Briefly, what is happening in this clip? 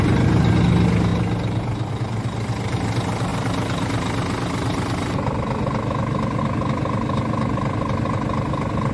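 Scania R 410 Euro 6 truck's straight-six diesel idling steadily.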